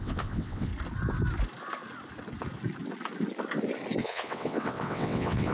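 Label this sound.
horse hooves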